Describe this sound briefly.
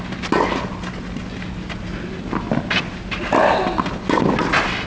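Tennis rally on a clay court.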